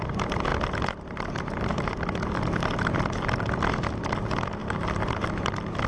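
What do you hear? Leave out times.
Motorcycle engine running steadily.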